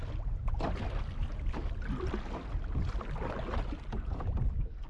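Wind buffeting the microphone over open water, with scattered knocks and splashes as duck decoys are picked up and their lines wrapped in a small boat.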